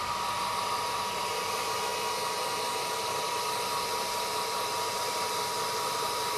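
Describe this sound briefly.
Hot-air blower running steadily, a rushing blow with a steady whine from its fan motor that rises briefly as it spins up.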